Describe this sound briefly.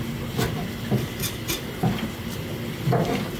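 Knife chopping through gizzard shad on a plastic cutting board.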